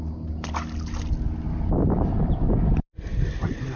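Water sloshing and gurgling against a small boat's hull over a steady low hum, getting louder and splashier about two seconds in. The sound drops out completely for a moment just after three seconds.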